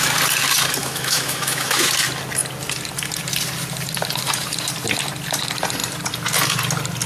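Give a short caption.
Puppies lapping milk from a shallow plastic tray.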